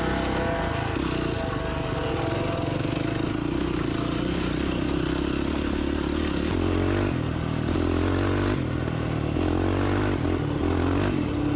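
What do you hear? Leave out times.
Off-road side-by-side engine running while driving, the revs rising and falling with the throttle.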